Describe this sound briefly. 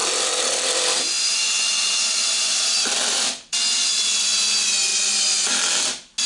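Cordless drill boring holes into plywood.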